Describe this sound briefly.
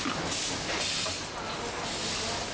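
Cylinder heat-transfer printing machine running, with a loud steady hiss over a low hum and scattered clicks and knocks from its mechanism.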